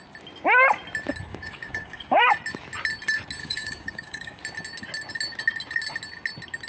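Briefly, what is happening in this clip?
Beagles giving tongue while working a hare's scent.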